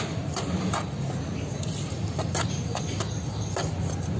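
A metal spoon stirring a heap of spice powder in a large metal bowl, with irregular light clinks of the spoon against the bowl and a louder knock near the end.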